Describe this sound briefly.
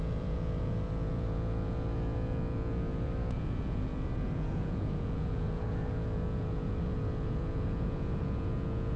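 Honda NT1100's parallel-twin engine running at highway speed, its note climbing slowly and dropping back a few times as the throttle changes, over steady wind and road rush on the onboard microphone.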